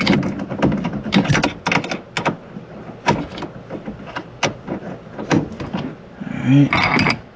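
Irregular metallic clicks and knocks of a socket wrench being fitted onto and worked on a car battery fastener, spaced about half a second to a second apart.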